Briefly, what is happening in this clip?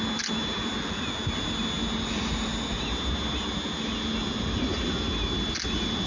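Steady low rumble of an approaching ScotRail Class 156 diesel multiple unit, with a faint steady hum under it and two faint clicks.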